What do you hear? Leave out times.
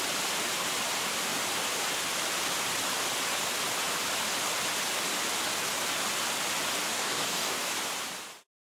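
Sengataki Falls pouring into its plunge pool.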